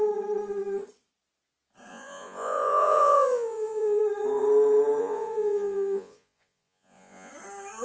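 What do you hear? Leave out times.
Bull terrier howling.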